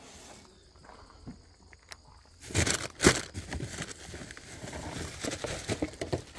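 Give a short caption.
Gear being handled in an open car trunk.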